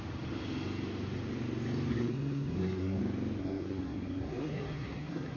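A motor vehicle's engine passing close by, its low note swelling to a peak about two to three seconds in and then fading.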